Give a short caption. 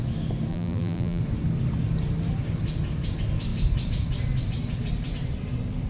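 Outdoor park ambience: a steady low hum of distant traffic.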